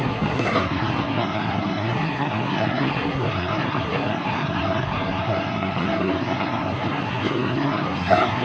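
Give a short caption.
Semi-truck diesel engine running steadily at low speed, with a few faint clicks now and then.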